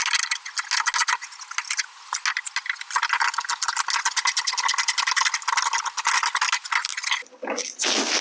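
Small quarter-inch ratchet driving a Phillips bit socket, its pawl clicking rapidly in quick bursts as it backs out a mud guard screw. The clicks stop near the end, followed by a brief scrape.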